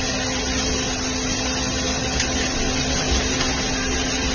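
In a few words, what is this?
mains hum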